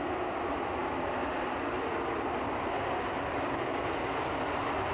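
An F-35A Lightning II's single Pratt & Whitney F135 afterburning turbofan at takeoff power during the takeoff roll: a steady jet rush that grows slowly louder as the aircraft comes down the runway toward the microphone.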